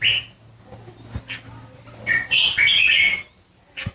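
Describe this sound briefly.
Caged red-whiskered bulbul singing.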